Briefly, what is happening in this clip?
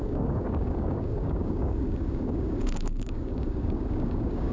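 Steady rumble of riding a bicycle through city traffic: wind and road noise on the bike camera's microphone with cars around. A few brief clicks or rattles cut through it.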